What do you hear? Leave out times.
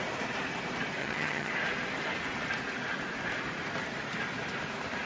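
Wagons of a Märklin HO-scale model timber train, loaded with logs, rolling steadily along the track: an even rolling noise of small wheels on the rails.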